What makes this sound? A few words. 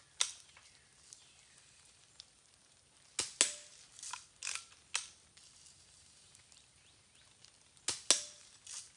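BB gun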